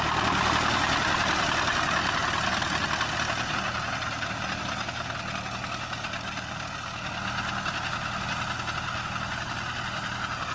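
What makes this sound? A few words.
tractor engine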